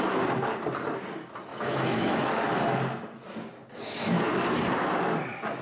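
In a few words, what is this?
drain snake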